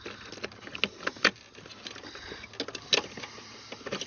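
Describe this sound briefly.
Clicks and rattles of plastic wiring-harness connectors being released and unplugged, with the harness wires handled and shuffled behind a pickup's kick panel.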